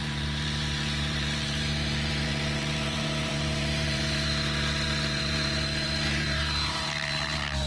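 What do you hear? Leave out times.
Electric RC helicopter (Align T-Rex 700) in flight: a steady, many-toned whine from the motor, gears and rotor holds one pitch and swells and fades as the helicopter moves about.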